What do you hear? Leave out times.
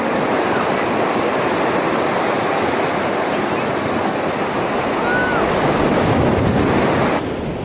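Small sea waves washing onto a sandy beach, a steady surf hiss.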